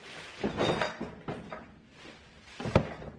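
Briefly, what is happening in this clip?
Hands rummaging through wooden desk drawers: loose objects knock and clatter against the wood, with a plastic garbage bag rustling in between.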